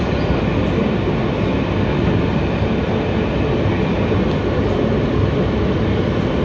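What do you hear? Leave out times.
Kawasaki R160B subway train running between stations, heard from on board: a steady rumble of wheels on rail.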